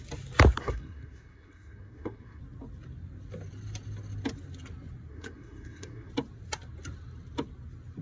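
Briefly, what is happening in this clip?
A wrench clinking and knocking on metal while breaking loose a starter mounting bolt on a 1998 Ford Contour: scattered sharp clicks.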